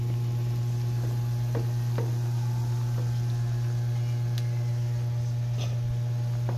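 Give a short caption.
Loud, steady low electrical hum.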